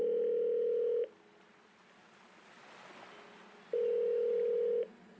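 Telephone ringing tone heard on the line: two long, steady, low beeps, each about a second long, about three seconds apart.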